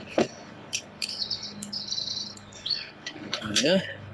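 Metal hand tools clicking and clinking against the aluminium engine cases and the bench a few times, with a small bird chattering in a quick run of high chirps in the middle and a brief voice near the end.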